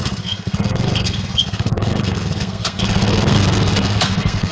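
Dirt bike's engine running as the motorcycle rides up, its rapid exhaust beat growing louder about three seconds in.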